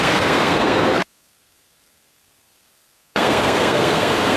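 Steady rush of floodwater pouring through opened dam gates and churning downstream. A little over a second in, it cuts to about two seconds of dead silence, then the rushing resumes.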